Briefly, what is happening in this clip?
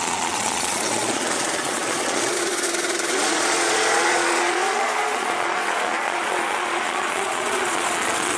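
Drag race car engine running loud and rough at the starting line, revved up several times with the pitch climbing and falling.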